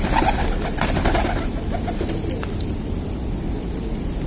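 Domestic fighting pigeons cooing among the flock. Two sharp clicks about a second apart sound near the start.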